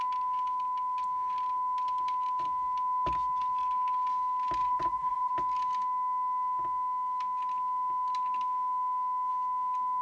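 A steady single-pitch test tone from a Midland 76-900 CB base station's receiver audio, with a faint overtone above it: the demodulated modulation of the signal generator's test signal, peaked for maximum audio. Scattered clicks and knocks from handling sound over it.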